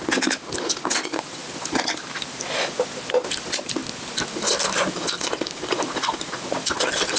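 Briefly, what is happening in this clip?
Close-up mukbang eating sounds played at triple speed: wet chewing, lip smacking and a hand squishing curry-soaked rice and meat, a dense run of quick crackly clicks and squelches.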